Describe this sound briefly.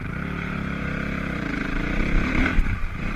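Honda CRF450 dirt bike's single-cylinder four-stroke engine revving and pulling under load as the bike is ridden over rough desert ground, heard from a helmet-mounted camera.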